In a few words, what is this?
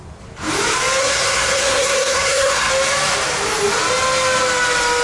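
power tool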